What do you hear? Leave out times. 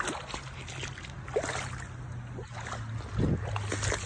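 Footsteps over creek-bank rocks and gravel.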